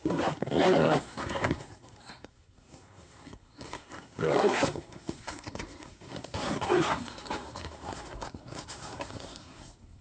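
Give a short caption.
Zipper on a mesh pocket inside a suitcase's lining being pulled along in several separate rasping strokes.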